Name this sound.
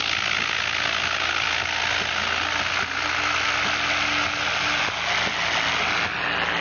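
airplane engine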